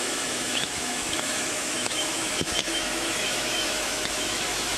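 Spindle of a 1990 Mori Seiki SL-15MC CNC turning center running at a few thousand RPM, a steady whir of spindle and drive with a few sharp clicks around the middle.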